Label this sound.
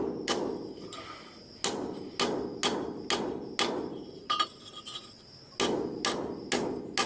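hammer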